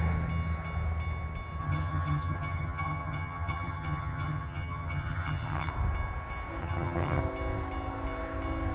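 Approaching BNSF freight train's diesel locomotives rumbling in the distance, then the lead locomotive's multi-note air horn sounding a long chord about two-thirds of the way in, held on past the end.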